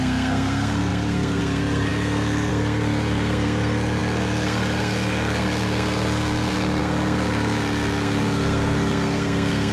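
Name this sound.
truck engine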